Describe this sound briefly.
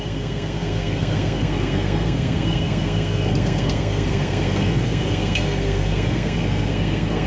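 Log truck's diesel engine running steadily to power its hydraulic knuckleboom log loader as the crane lifts and swings logs.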